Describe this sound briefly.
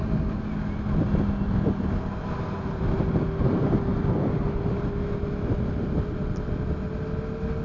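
KTM RC390's single-cylinder engine pulling away and accelerating up through the gears.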